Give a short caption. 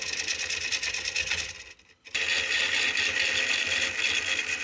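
Wood being worked on a running wood lathe: a steady scraping with a fine rapid chatter over a low motor hum, as a tool or abrasive works the spinning piece. It cuts off abruptly a few times.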